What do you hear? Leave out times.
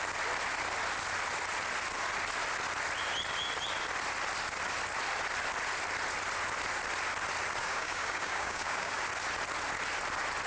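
Audience applauding steadily, the sustained clapping of many hands.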